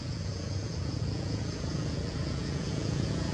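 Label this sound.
vehicle engine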